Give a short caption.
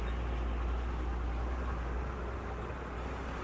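Road-construction site noise: diesel engines of pneumatic-tyred road rollers and other vehicles running.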